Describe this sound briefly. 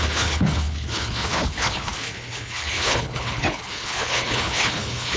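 Cloth rag wiping and rubbing around the truck's oil filter housing during cleanup.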